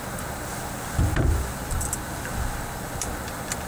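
Small metal and rubber turntable parts handled on a workbench: one dull knock about one and a half seconds in, then a few faint light clicks, over a steady low background hum.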